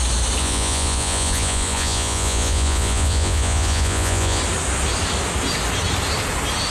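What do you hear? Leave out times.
Rain dripping: scattered single drops tick into standing water and off the roof edge over a faint, steady high-pitched chirring of insects.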